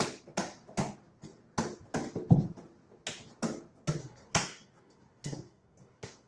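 A quick run of sharp slaps, about two to three a second: hands catching and smacking a 5-pound soft weighted ball as it is tossed between two people.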